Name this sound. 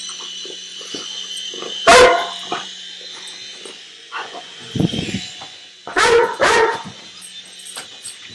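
dog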